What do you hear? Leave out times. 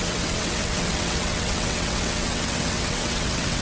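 Steady recording hiss with a faint low hum of steady tones underneath.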